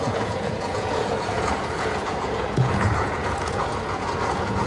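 A steady low rumble, with one sharp knock a little under three seconds in.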